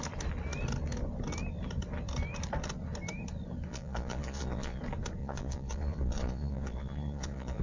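Mountain bike riding over a rough dirt embankment path: a steady low rumble with many sharp rattling clicks from the bike over the bumps. In the first half, a short rising chirp repeats about once a second.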